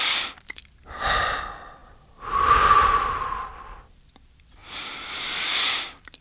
Sound effects > Human sounds and actions
Smoke Exhale Blow Humdrum
Sound of a cigarette being smoked, with the intake and a nice exhale.
release, smoking, inhale